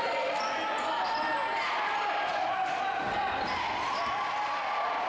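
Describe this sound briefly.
Live basketball game sound in a gymnasium: a basketball dribbled on the hardwood court under a steady mix of players' and spectators' voices.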